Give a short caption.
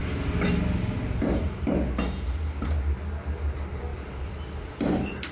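Meat cleaver chopping raw chicken on a wooden tree-trunk chopping block.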